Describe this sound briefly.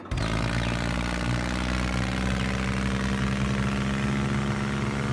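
A few sharp taps and short bird chirps.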